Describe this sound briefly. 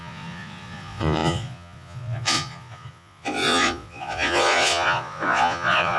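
A steel spoon scraping and rubbing against the inside of an aluminium pot while stirring ground coconut paste into tamarind gravy.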